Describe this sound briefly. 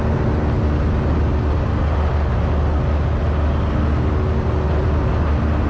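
Piper PA-18 Super Cub floatplane's 150-horsepower four-cylinder engine and propeller droning steadily in cruise, with wind noise over a camera mounted outside the airframe.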